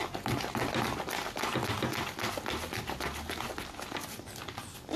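A utensil stirring homemade slime in a plastic bowl, clicking and scraping against the bowl in rapid strokes, several a second, that thin out past the middle. The mixture has been activated and is thickening to the right consistency.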